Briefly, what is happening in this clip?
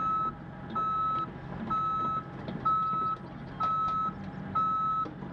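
A heavy diesel engine runs steadily.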